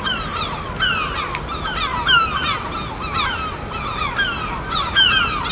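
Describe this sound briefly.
A flock of birds calling.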